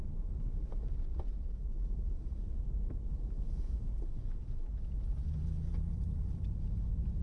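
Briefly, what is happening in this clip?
Toyota 4Runner V8 engine running while the truck drives, a loud steady low rumble.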